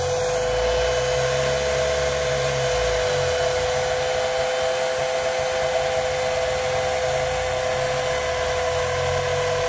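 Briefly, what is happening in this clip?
Home-built CNC router engraving plywood: the spindle and bit whine steadily at one pitch over the hiss of the cut.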